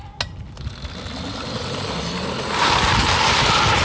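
Electric go-kart, driven by a 24-volt pallet-jack motor, pulling away, with a click about half a second in and then a building noise that turns into a loud, steady hiss of knobby ATV tyres sliding across asphalt in a power slide for the last second or so.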